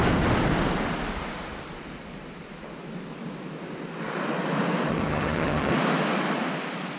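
Surf breaking and washing up a sandy beach, swelling and fading twice in slow surges.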